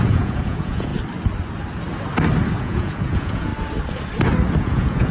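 Aerial firework shells bursting: three sharp bangs about two seconds apart, with a weaker pop between the first two, over a steady low rumble.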